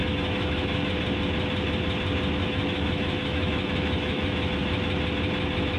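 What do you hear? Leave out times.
Hitachi diesel-electric locomotive standing with its diesel engine idling, a steady unchanging hum with a strong single tone over a low rumble.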